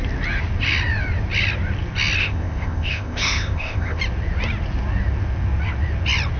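Birds calling: a run of short, harsh cries in quick succession, over a steady low rumble.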